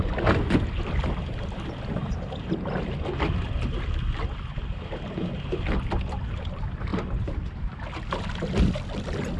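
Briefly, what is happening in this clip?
Water slapping against a small boat's hull while wind buffets the microphone with a steady low rumble, with scattered short knocks throughout.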